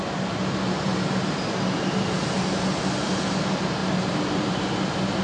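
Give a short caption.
Suburban electric train moving along the platform close by: a steady rumble of wheels and running gear over a constant low hum.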